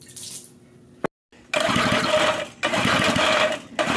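A glass-headed Briggs & Stratton single-cylinder engine being cranked over on tequila for fuel, in three runs of about a second with short breaks, starting about one and a half seconds in. It nearly catches but does not run.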